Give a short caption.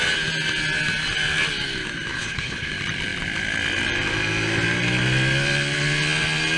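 Symoto 140 pit bike's single-cylinder four-stroke engine heard from on board under hard riding.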